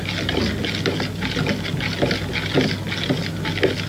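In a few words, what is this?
spoon stirring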